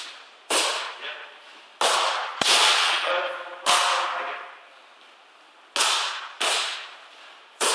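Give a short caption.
Boxing gloves landing on leather focus mitts, about ten sharp slapping punches in quick combinations of two and three, each echoing around the hall.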